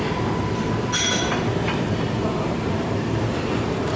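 Steady rumbling din of a busy buffet dining room, with a brief metallic clatter of serving ware about a second in.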